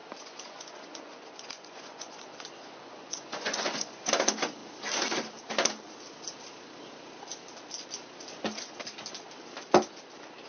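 Scuffling and light ticking of a young Norwegian Forest Cat playing with a feather toy on a plush cat-tree platform. Louder rustling comes in bursts from about three and a half to five and a half seconds in, and there is one sharp knock about nine and a half seconds in.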